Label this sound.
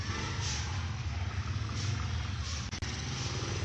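motorcycle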